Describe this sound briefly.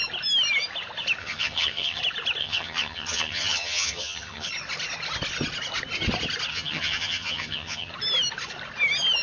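Bird-lure recording of bulbul-type birds calling at once: a continuous, dense chatter of fast, high, repeated notes, played to draw in grey-cheeked bulbuls (cucak jenggot).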